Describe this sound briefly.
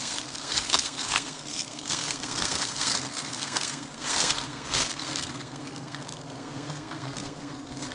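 Honeybees buzzing steadily around an open wild comb as it is cut, with repeated rustling and crackling from handling a plastic bag at the comb.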